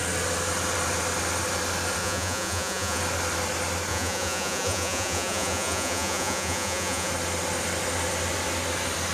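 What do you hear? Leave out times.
Steady engine and propeller drone of a light aircraft in flight, heard inside the cabin, with a deep hum and a constant mid-pitched tone.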